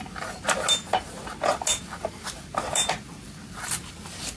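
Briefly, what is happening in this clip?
Scattered small clicks, taps and knocks of hands handling a Husqvarna 365 chainsaw at its top cover and spark plug hole.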